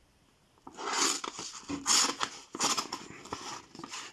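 Old folding pocket knife slicing through a sheet of paper: after a quiet first second, a series of rasping cutting strokes, about four of them, as the blade works through the sheet.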